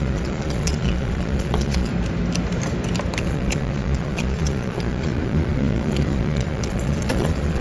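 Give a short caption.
Plastic wiring-harness connectors on a Zero electric motorcycle being handled and pushed together, with light rustling of wires and a few sharp clicks as they latch.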